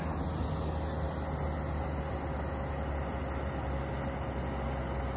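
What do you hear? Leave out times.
John Deere S-series combine harvester running while harvesting wheat: a loud, steady low engine and threshing drone.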